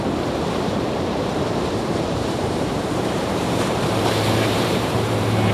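Steady rushing noise of water falling from a waterfall into a pool. About four seconds in, a low steady hum joins it.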